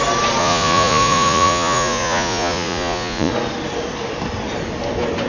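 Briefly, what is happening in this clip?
Power drill motor whining as it drills into the car's floor.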